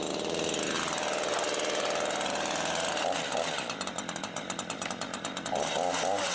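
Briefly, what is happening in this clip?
Echo CS-3510 two-stroke gas chainsaw running at high revs while cutting into the trunk of a dead tree. Its engine pitch rises and sags several times as it is throttled up and bites into the wood.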